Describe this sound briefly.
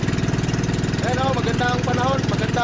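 Small boat's engine running steadily at cruising speed, an even rapid firing rhythm, as the outrigger bangka moves through calm water.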